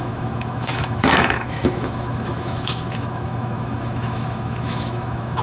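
A few light clicks and knocks of craft supplies being handled and set down on a tabletop, with one sharper knock about a second in.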